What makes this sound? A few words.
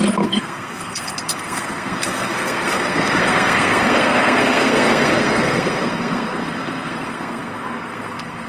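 traffic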